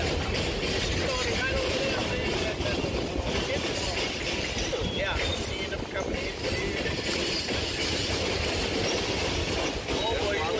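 Freight train's covered hopper cars rolling past close by: a steady low rumble with sharp clacks of wheels over the rail joints.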